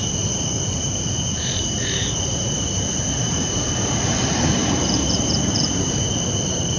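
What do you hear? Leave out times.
Night insect chorus: crickets trilling in a steady high-pitched drone.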